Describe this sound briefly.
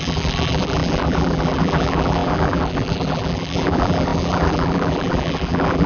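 Ching Yee CY50 mini foldable cultivator running continuously under load, its small engine driving the rotary tilling blades deep into the soil. The level wavers as the load changes.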